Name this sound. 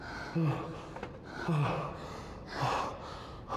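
human voice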